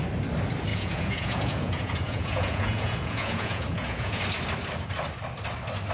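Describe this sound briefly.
Engine of a small utility vehicle running, with a steady low rumble and a busy metallic rattling and clanking.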